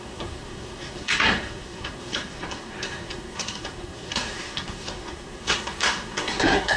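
Scattered clicks and knocks of items being handled on a kitchen counter, with one louder knock about one and a half seconds in and a run of clatter near the end.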